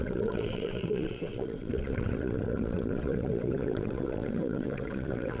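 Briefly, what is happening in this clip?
Underwater sound picked up by a camera in its waterproof housing: a steady low rumble of moving water.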